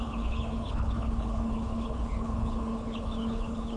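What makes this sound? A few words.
gosling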